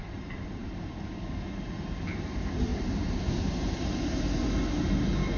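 LNER Class 800 Azuma train pulling out and rolling past close by, its low rumble growing steadily louder as it gathers speed.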